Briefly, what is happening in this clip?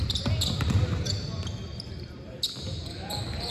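A basketball being dribbled and bouncing on a hardwood gym floor, with sneakers squeaking and players and spectators talking, all echoing in a large gymnasium.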